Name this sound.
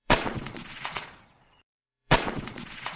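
gunshot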